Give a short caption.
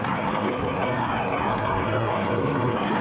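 Scooter engine running steadily while riding.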